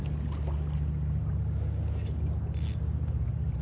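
Steady low drone of a motorboat engine running on the water, with a brief high hiss about three-quarters of the way in.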